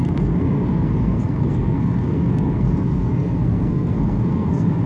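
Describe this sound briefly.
Steady cabin noise inside a Boeing 737 airliner during its descent: engine and airflow noise as a constant low rumble, with a faint steady whine above it.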